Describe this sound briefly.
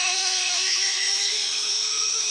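Traxxas Revo 3.3 nitro RC monster truck's small two-stroke nitro engine running at high revs, its pitch rising and falling with the throttle.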